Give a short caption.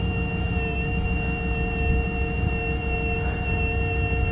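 Wood-Mizer LT35 sawmill's engine running steadily.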